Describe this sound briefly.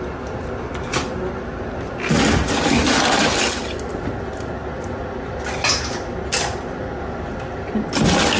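Metal kitchen tongs digging through ice and blue crabs in a plastic cooler.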